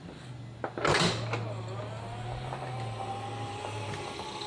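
Tesla Model S power liftgate unlatching with a sharp clunk about a second in, then its motor whining steadily, the pitch creeping slowly up, as the hatch rises.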